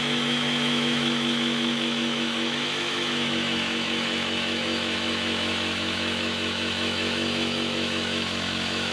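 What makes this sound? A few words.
jigsaw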